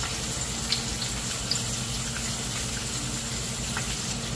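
Food frying in oil in pans on the stove: a steady sizzle with a few faint pops, over a low steady hum.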